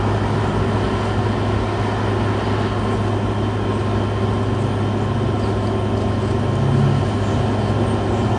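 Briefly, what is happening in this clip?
Steady low mechanical hum throughout.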